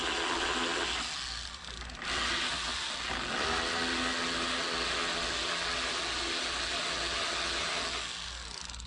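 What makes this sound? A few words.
air ratchet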